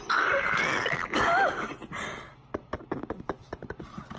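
Loud, breathy non-speech vocal noises from girls very close to the microphone for about two seconds, then a run of short sharp clicks.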